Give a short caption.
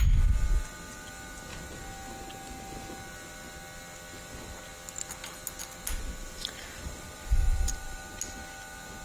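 Small metal brackets being handled and bolted together with a nut and bolt: scattered light clicks and ticks.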